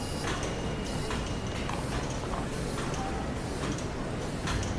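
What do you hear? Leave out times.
Factory machinery ambience.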